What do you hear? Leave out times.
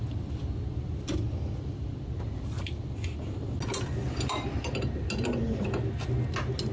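Wrench clinking and clicking on a power steering hose fitting at the steering gear as it is loosened.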